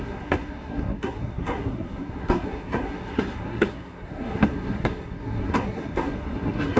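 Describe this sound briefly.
Double-decker passenger coaches rolling past, their wheels clicking over the rail joints in a steady repeating rhythm over a low rumble.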